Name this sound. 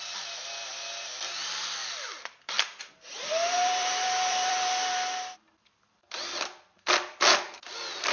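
drill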